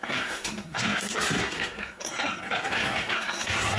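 Repeated metallic clanks and knocks, with chain rattle and ringing metal, as a tractor's heavy final-drive housing is eased off the rear axle and swings free on a shop crane chain.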